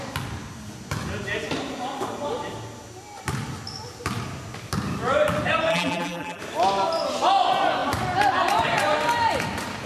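Basketball bouncing on a hardwood gym floor, sharp repeated bounces. About halfway through, spectators begin shouting and cheering, and they are loudest near the end.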